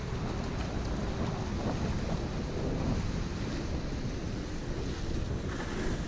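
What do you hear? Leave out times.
Wind buffeting the microphone, over surf washing against the jetty wall below.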